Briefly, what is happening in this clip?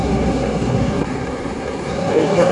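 Johnson Sea-Horse HD25 outboard's small two-cylinder two-stroke engine running on a stand out of water.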